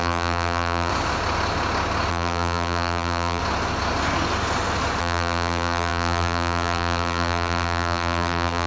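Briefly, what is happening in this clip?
Crane truck's diesel engine running steadily, just started, powering the truck-mounted hydraulic knuckle-boom crane as it is worked by radio remote.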